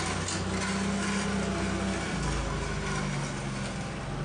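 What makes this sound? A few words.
forklift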